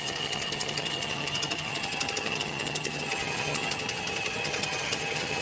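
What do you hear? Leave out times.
Drill-driven Ridgid K9-204 FlexShaft drain cleaner spinning its cable in a kitchen sink drain line, a steady motor whine.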